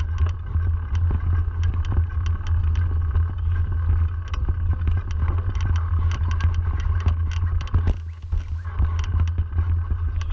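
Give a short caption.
Wind buffeting an action camera's microphone during a mountain bike ride on a dirt singletrack, a steady low rumble, with the bike rattling and clattering over bumps and tyres on dirt throughout.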